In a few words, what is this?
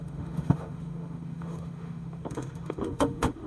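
fishing gear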